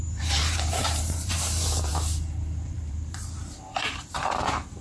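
Paper rustling and sliding as the pages of a large hardcover picture book are turned and the book is handled, with a sharp tap about three and a half seconds in and a short rustle just after.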